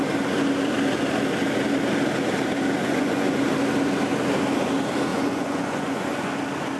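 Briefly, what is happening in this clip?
GE U23B diesel-electric locomotive's 12-cylinder FDL engine running steadily at heavy load during a self-load test, its output burned off on the load box.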